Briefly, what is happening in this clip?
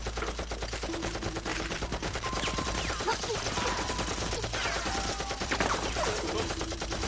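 Rapid, continuous automatic gunfire, shot after shot, laid over a Nerf blaster fight, with several falling whistles among the shots.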